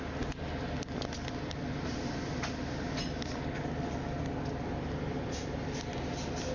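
Interior of a 2003 Orion VII diesel bus under way: its Detroit Diesel Series 50 engine running steadily under road and tyre noise, with frequent short clicks and rattles.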